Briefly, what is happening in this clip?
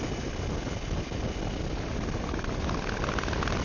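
Wind buffeting the microphone of a camera on a motorcycle rider at road speed, a loud steady rush, with the motorcycle's engine running underneath.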